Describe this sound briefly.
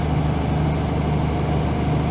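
Mack AMI 12.0-litre inline-six turbo diesel of a 2004 Mack CV713 dump truck idling steadily.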